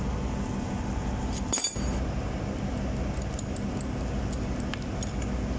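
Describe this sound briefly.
Light metallic clinks and taps of a socket wrench and steel clamp being worked loose on a Wilden air-operated diaphragm pump, over a steady low machinery hum.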